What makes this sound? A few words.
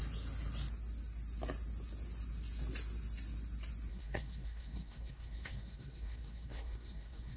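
insects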